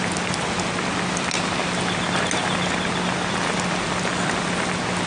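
Pot of soup simmering over the camp fire: a faint steady hiss and patter, with two sharp crackles about one and two seconds in.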